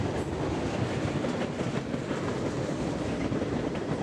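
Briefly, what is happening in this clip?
Loaded freight cars, tank cars and boxcars, rolling past at speed: a loud, steady rush of steel wheels on rail with repeated clicks as the wheels cross rail joints.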